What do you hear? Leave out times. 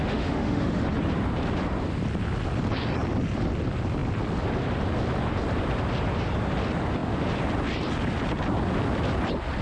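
Loud, steady wind rush and buffeting on the microphone of a camera on a moving motorcycle, with the ride's engine and road noise buried underneath.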